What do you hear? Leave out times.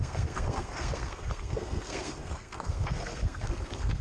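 Double-bladed kayak paddle strokes splashing and dripping in the water, with wind rumbling on the microphone.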